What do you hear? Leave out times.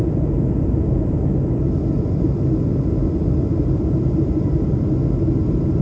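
Steady rumble of a jet airliner in flight, heard from inside the cabin: engine and rushing-air noise with a low steady hum in it.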